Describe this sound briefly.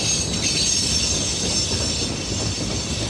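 Manifest freight train's tank cars rolling past, steel wheels rumbling on the rails with a high-pitched wheel squeal that comes and goes.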